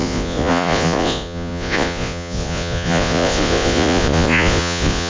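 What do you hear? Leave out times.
Large cardboard monitor box and its foam packing scraping, rustling and knocking as the box is worked up off the packed monitor.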